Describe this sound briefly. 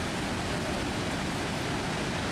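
Lower Falls of the Yellowstone River: a loud, steady rush of plunging water, heard close up at the brink of the falls.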